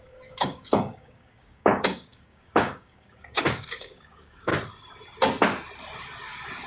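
Pickaxe striking packed earth and tree roots, about ten sharp hits, some in quick pairs, roughly one or two a second.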